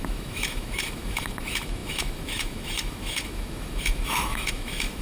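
Airsoft gunfire: a run of light, sharp ticks at about three a second, starting about half a second in and going on until near the end.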